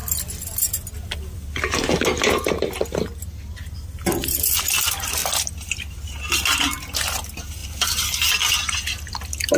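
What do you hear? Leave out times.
Hands washing flat sem beans in a steel bowl of water: irregular splashing and water dripping from lifted handfuls.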